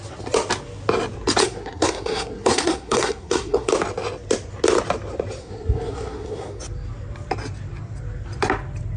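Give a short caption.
Wooden spoon scooping cooked rice in a metal mess tin.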